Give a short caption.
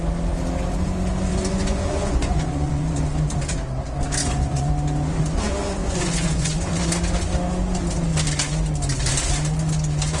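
Rally car engine heard from inside the cabin, driven hard at high revs on a gravel special stage, its pitch climbing and dropping again and again through gear changes and lifts for corners. Gravel noise from the tyres and underbody runs loudly beneath it.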